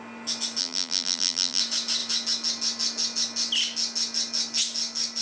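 Budgerigars chirping in a rapid, even run of high chirps, about five a second, starting about half a second in, with one short separate chirp near the middle. A steady low hum runs underneath.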